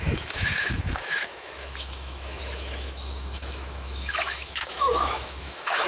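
Water splashing and swishing around legs as a person wades in shallow river water, in two spells about half a second in and again near the end, with faint bird chirps and a low steady hum in between.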